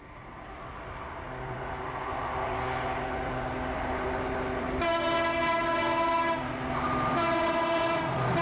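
Diesel locomotive approaching with a passenger train, its engine drone growing louder. About halfway through its air horn sounds loudly, stops for under a second, then sounds again, still going at the end.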